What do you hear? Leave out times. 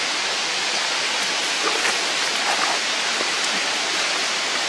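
Steady outdoor background hiss in forest. A few faint clicks and, now and then, a faint short squeak sound over it.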